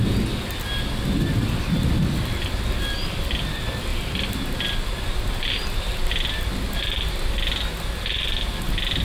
Marvelous clacking frogs at the pond in front of Puh Annas amazing guesthouse, so quiet and beautiful.
Amphoe Hot, Chang Wat Chiang Mai, Thailand, 20 August 2017, 19:30